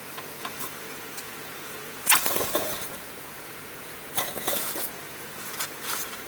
Sound effects > Animals
hamster Squeak， animal sound ，
a hamster's Squeak I recording it by myself by using s sony voice recorder. (ICD-UX560F) The vioce is from by own hamster.